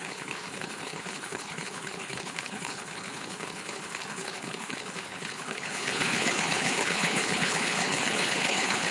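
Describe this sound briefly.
Handbuilt miniature W32 model engine running on compressed air.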